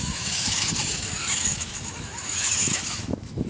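Homemade four-wheel-drive RC truck's small electric motors and drivetrain whining as it drives over grass and leaves, the whine dropping out briefly about three seconds in before picking up again.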